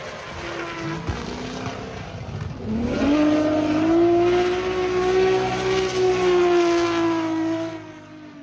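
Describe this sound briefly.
Turbocharged BMW S50B32 inline-six of a BMW E82 drift car revving hard while drifting, its pitch climbing and falling again and again, with the tyres sliding.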